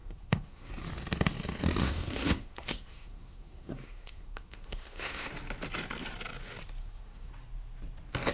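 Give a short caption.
Packing tape on a cardboard box being slit with a box cutter and torn off in several stretches, with the cardboard flaps scraping as they are pulled open.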